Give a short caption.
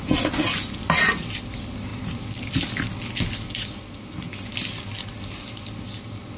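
Cleaver chopping pickled red bird's eye chillies on a wooden chopping board.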